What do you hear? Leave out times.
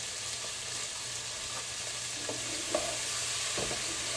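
Food sizzling in a pan while a spatula stirs it, knocking and scraping against the pan at an uneven pace.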